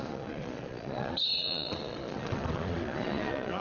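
A referee's whistle blows once, a short high blast about one and a half seconds in, over crowd voices and shouts in a gym. It signals the start of wrestling from the referee's position.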